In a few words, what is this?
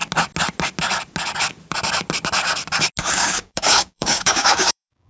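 pencil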